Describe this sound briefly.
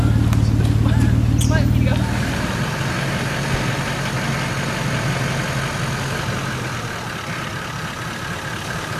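Off-road 4WD engines running at crawling speed.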